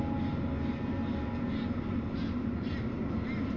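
Loud, steady machinery din of a poultry slaughter line, with the overhead shackle conveyor carrying ducks along. A faint steady whine rides over the low rumble.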